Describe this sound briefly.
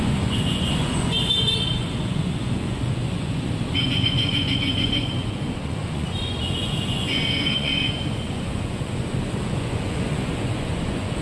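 Dense road traffic heard from a motorcycle in a jam: a steady loud rumble of engines and road noise.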